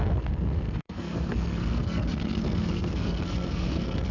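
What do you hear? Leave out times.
Motorcycle engine running while riding, heard from the saddle.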